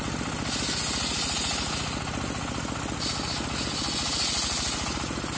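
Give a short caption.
Homemade circular sawmill's large blade cutting trembesi (rain tree) logs into boards, its driving motor running steadily.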